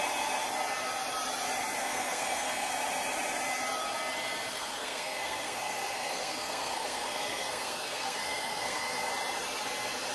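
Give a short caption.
Drew Barrymore Flower hair dryer running steadily, blowing wet acrylic paint across a canvas.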